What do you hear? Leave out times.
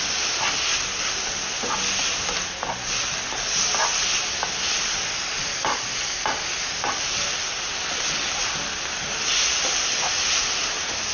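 Strips of lamb sizzling steadily in a frying pan over high heat, with scattered clicks and scrapes as tongs turn the meat against the pan.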